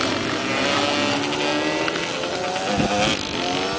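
Off-road race motorcycle engines accelerating hard, the pitch climbing, dropping back at each gear change and climbing again.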